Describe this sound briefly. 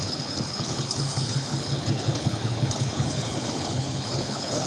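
Small amusement-park ride train, a tractor-style locomotive pulling barrel cars, running along its narrow track with a low motor hum and wheel clicks.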